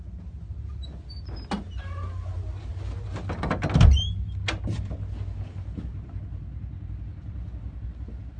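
Steady low hum with scattered sharp clicks, and a burst of rubbing and knocking about three and a half seconds in, the loudest moment, with a short high squeak at its end.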